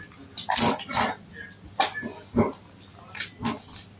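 Clear-glue slime squelching and popping as it is stretched and squeezed by hand: a string of short, irregular wet clicks and snaps, faint overall.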